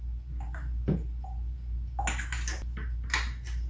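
Light clicks and knocks of the Zhiyun Crane gimbal's battery and handle being handled as the batteries are fitted, a few scattered ones and then a quick cluster past halfway, over a steady low hum.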